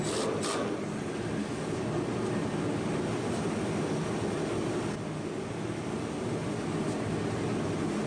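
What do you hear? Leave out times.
Cordless drill-driver working screws out of a pickup truck's sheet-metal cowl: a few short sharp hits.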